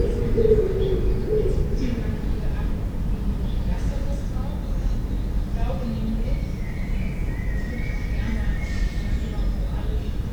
Berlin Bürknerstr., backyard window - Hinterhof / backyard ambience
20:29 Berlin Bürknerstr., backyard window
(remote microphone: AOM5024HDR | RasPi Zero /w IQAudio Zero | 4G modem